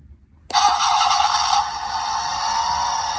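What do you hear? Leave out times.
Capsule-toy push-button engine starter playing its recorded car engine-start sound through its tiny speaker.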